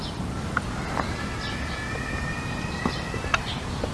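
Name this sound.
bird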